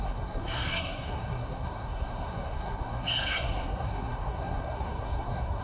Maverick Concert Hall, Woodstock, NY, USA - Four minutes and thirty three seconds
A fall morning at the venue where John Cage's composition 4'33" was premiered on August 29 1952, performed by David Tudor. The concert hall was not open but I was interested to see what a minimal structure it is - bare boards with wide gaps between, no insulation for cold. Listening inside the Hall would be almost like being outside. It is also very beautiful in its simplicity.